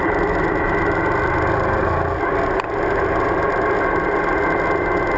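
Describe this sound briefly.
Suzuki V-Strom DL1000's V-twin engine running steadily under way, heard through heavy wind and road noise on a bike-mounted camera. The engine note rises and falls slightly a few times.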